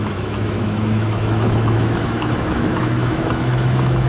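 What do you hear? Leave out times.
Vehicle horn sounded in two long blasts.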